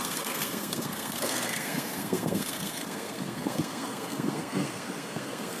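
Street traffic noise, a steady hum of cars on a city street, with a few brief knocks and rustles.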